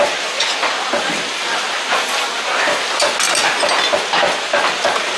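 Butcher's knife cutting and scraping along the bones of a side of pork while deboning it, giving irregular clicks and scrapes over a steady background hum. The loudest is a sharp scrape about three and a half seconds in.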